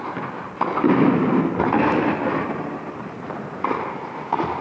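Tennis ball struck back and forth by rackets in a rally in an indoor hall: several sharp hits roughly a second apart, each echoing, over a steady murmur from the crowd.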